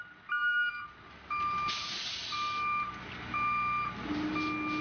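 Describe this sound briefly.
Peterbilt 520 rear-loader garbage truck running.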